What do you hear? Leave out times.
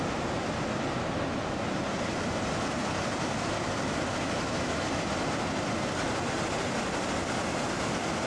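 Rough Pacific surf breaking around offshore rocks and washing in as foam.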